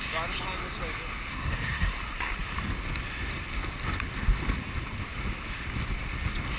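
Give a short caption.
Wind buffeting the microphone and water rushing and splashing around a Hobie sailing catamaran under way, with scattered sharp slaps and knocks.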